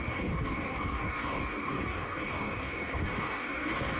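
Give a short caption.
Turbine engine of a radio-controlled F-86 Sabre model jet whining as it flies by, its high pitch slowly falling. Gusty wind noise on the microphone underneath.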